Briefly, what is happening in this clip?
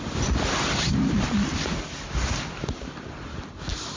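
Close rustling of nylon hammock and quilt fabric being shifted and handled, with a few sharp knocks.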